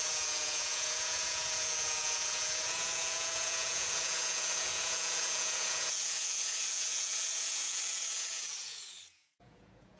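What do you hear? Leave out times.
Blue polishing compound bar rubbed briefly and scratchily across the steel adze blade.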